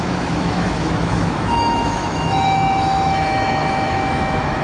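Steady, fairly loud rumble of traffic and railway-station background noise. From about two seconds in, several high steady tones at different pitches join one after another and hold for a few seconds.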